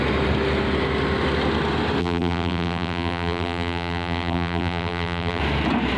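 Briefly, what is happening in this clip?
Tata Hitachi 470 hydraulic excavator's diesel engine and hydraulics running under load with a steady drone as the machine swings its boom back from the truck.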